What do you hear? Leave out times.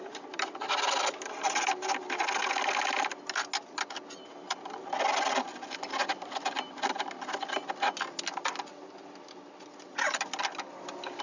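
Hand work on wooden parts, with scattered clicks, knocks and short scraping sounds.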